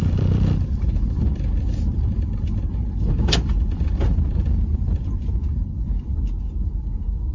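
Car driving, heard from inside the cabin: a steady low rumble of engine and road noise, with a sharp click about three and a half seconds in and a fainter one just after.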